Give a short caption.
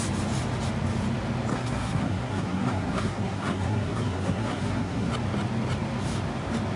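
A drawing tool scratching and rubbing on paper in short, faint strokes, with a few louder strokes, over a steady low hum.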